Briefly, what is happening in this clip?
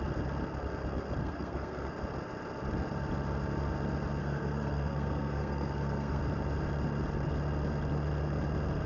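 Suzuki DL650 motorcycle's V-twin engine running at a steady cruise, heard from a camera mounted on the bike.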